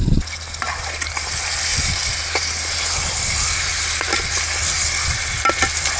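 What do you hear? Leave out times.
A metal spoon stirs and scrapes chicken pieces in an aluminium pot.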